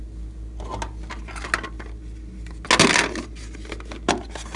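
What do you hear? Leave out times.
Hands handling small plastic cosmetic containers, a lip gloss tube and an eyeliner bottle, and a squishy toy over a tray of slime: scattered clicks and rustles.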